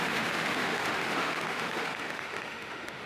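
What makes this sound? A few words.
crowd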